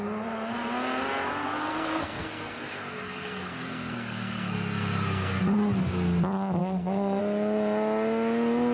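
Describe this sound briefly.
Rally car engine revving hard through the gears, its pitch climbing in long sweeps and dropping sharply on lifts and downshifts for the corners.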